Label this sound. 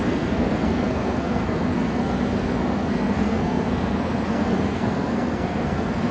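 train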